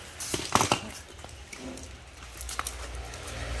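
Used power tools being handled on cardboard: a few knocks and clatters about half a second to a second in, then faint handling ticks over a low steady rumble.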